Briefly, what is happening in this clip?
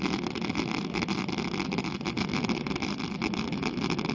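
Steady low rumble of wind and road noise on a handlebar-mounted action camera's microphone as a road bike climbs slowly.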